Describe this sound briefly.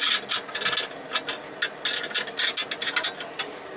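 Irregular metallic clicks and clinks of bolts, washers and a hand tool as steel stand legs are bolted onto a Lumberjack BS254 bandsaw, over a faint steady hum.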